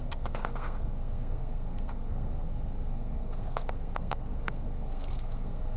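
Hands grabbing and swinging along metal playground monkey bars: a few light clicks near the start, then about five sharp taps within a second, about four seconds in, over a steady low rumble.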